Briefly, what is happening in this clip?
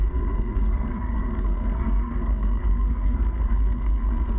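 Loud, steady wind rush buffeting the microphone of a camera on a bicycle descending fast down a wet mountain road.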